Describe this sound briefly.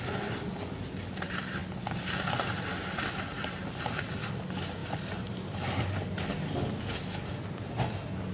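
Pressed baking soda blocks being broken and crushed between fingers: a steady run of crisp crunches and crumbling crackles, with fragments pattering into loose powder.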